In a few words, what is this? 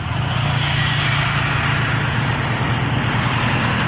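vehicle engine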